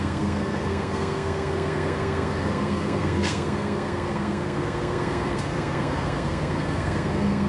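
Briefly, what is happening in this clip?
Engine of a small 'frog' concrete pump running steadily while it pumps concrete through the delivery pipe.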